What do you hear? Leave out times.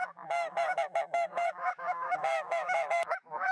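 A large flock of geese calling overhead, many honks overlapping in a dense, continuous chorus.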